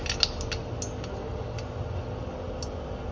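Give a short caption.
Mustard seeds crackling and popping in hot oil as a tempering (tadka).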